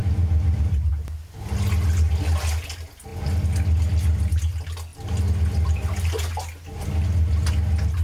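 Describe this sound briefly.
Washing machine running its wash cycle.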